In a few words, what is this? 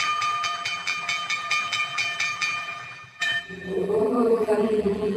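chanting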